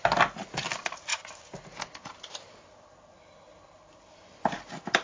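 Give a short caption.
Plastic spice shakers shaken over a stainless steel mixing bowl and set down on a wooden cutting board.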